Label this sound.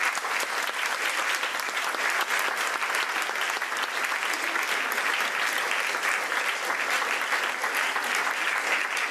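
applause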